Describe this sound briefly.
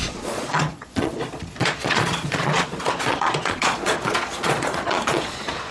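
Rustling and a run of irregular light clicks and knocks from an upright vacuum cleaner being handled and set in place while switched off.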